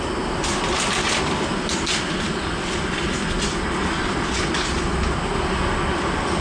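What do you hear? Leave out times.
Canister camping stove burner running with a steady hiss, with a few sharp clicks and knocks of a frying pan and utensils handled on and around it.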